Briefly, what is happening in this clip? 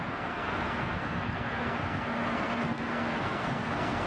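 Scania P320 fire engine's diesel engine running as the emergency tender pulls out.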